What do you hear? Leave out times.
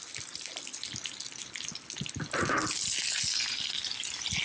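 Shoestring potatoes and garlic cloves frying in a cast-iron skillet over a wood fire.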